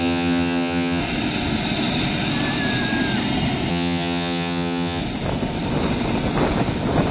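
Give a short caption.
Helicopter running steadily on the pad before lift-off: its engine and turning main rotor make a continuous noise.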